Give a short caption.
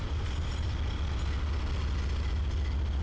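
CSX double-stack container freight train rolling across the overpass.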